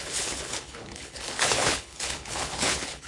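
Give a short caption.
Thin plastic packaging bag crinkling and rustling in irregular bursts as a pair of jeans is pulled out of it.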